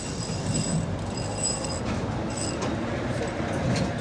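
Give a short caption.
Hand tools and metal parts clinking during wrench work on a brake dust cover, over a low steady rumble.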